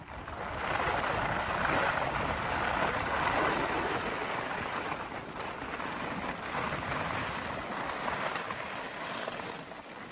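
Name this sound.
skis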